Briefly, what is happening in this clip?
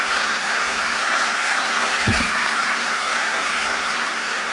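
Audience applauding steadily and slowly thinning out.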